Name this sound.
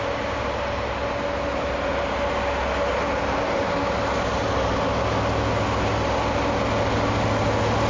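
freight train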